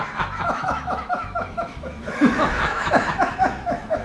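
Two men laughing hard, a quick run of ha-ha-ha.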